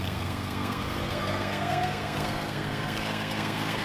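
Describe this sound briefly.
Four-wheeler (ATV) engine running steadily at a low, even speed.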